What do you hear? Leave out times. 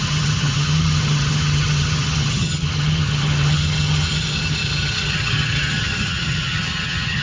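Electric angle grinder running steadily, its cutting disc grinding through aluminum diamond plate.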